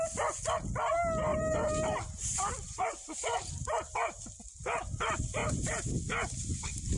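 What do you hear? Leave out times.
Dogs barking repeatedly in short pitched barks.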